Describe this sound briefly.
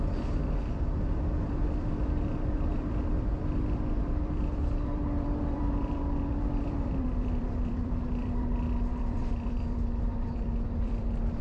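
Volvo B7 Gemini double-decker bus heard from inside the passenger saloon while under way.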